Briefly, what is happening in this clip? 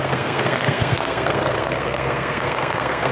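Lockheed C-130H Hercules's four Allison T56 turboprop engines running as the aircraft taxis, a steady loud propeller drone with a low hum under a broad rushing noise.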